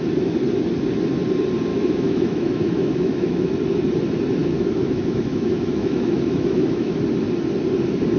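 Blown propane ribbon burner forge running at full fire: the blower and burner flame make a steady, low rushing noise without a break.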